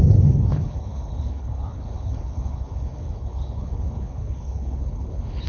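Crickets chirring steadily in a high, even trill. A low rumble dies away after about a second, and a sharp click sounds near the end.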